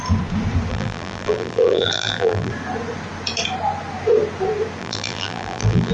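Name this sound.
mouse and keyboard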